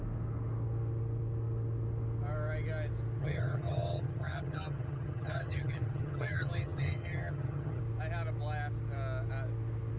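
Car at steady highway cruise heard inside the cabin: a loud, even low drone of engine and road noise, with a few steady tones above it.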